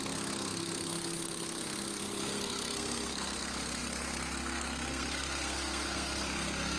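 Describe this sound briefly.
Small gasoline engine running steadily at an even speed.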